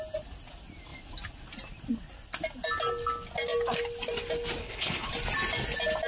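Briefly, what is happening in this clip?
Cattle and water buffalo moving about in a muddy yard.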